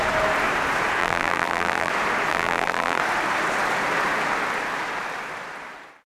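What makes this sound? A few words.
applause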